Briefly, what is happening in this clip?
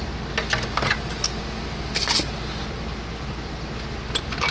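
Scattered clicks, taps and short rattles of hands and pliers handling an electric fence charger's circuit board and plastic case, over a steady low hum.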